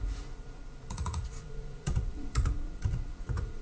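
Computer keyboard typing: scattered, irregular keystrokes, some in quick pairs, as values are entered into a design program's position fields.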